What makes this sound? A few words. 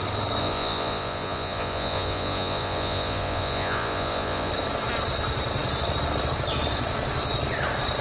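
insects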